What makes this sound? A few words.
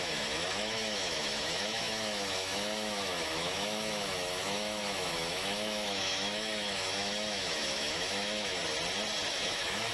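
sawmill saw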